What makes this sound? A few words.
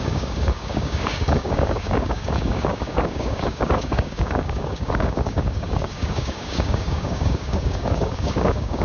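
wind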